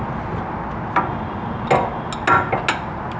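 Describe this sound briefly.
Wrench clinking on the inner tie rod joint of a BMW E46 steering rack.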